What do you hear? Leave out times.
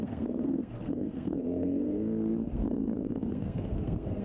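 Off-road motorcycle engine ridden over a rough, rocky trail, the throttle opening and closing so its pitch keeps rising and falling. Rattles and a few sharp knocks from the bike over the ground.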